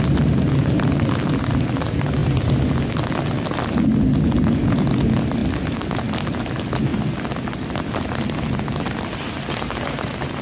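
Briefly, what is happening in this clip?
Steady rain falling.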